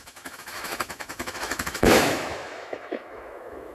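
ABA Strobe Salute firework rocket (8 g): a rapid, faint crackle of many small pops as its strobe trail climbs, then about two seconds in a single sharp salute bang that echoes away.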